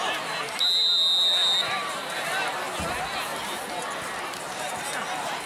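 Sideline crowd chatter, with a single steady referee's whistle blast of about a second, shortly after the start. The whistle is the loudest sound.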